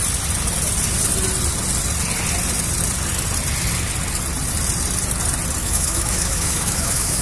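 Wave soldering machine running: a steady high hiss over a low hum, easing off near the end.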